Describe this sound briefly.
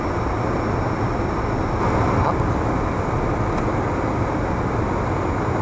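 Steady road and engine noise of a car cruising on a highway, heard inside the cabin through a windshield-mounted dashcam.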